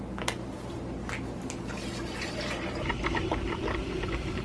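A few light clicks and rustles as ground coffee is poured into a paper filter, then a drip coffee maker brewing: coffee dripping and trickling into the glass carafe in many small ticks over a low hum.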